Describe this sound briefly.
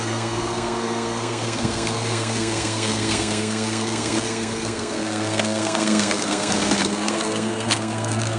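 Corded MacAllister 35 cm electric lawn mower.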